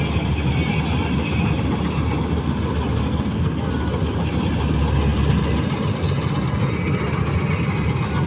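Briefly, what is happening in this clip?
Malkit self-propelled combine harvester running steadily as it harvests rice.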